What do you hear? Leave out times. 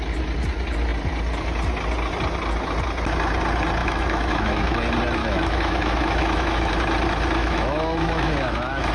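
Chevrolet C60 truck engine idling steadily, heard up close as a constant low rumble.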